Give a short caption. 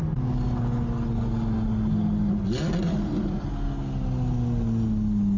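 Ferrari F430's V8 engine heard from inside the cabin while driving.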